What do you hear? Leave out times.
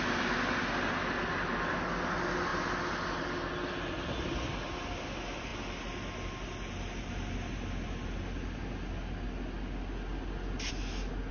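Iowa Northern diesel locomotives passing slowly at close range, engines running steadily over the rolling of the train on the rails. The engine sound swells as the first locomotive goes by, eases.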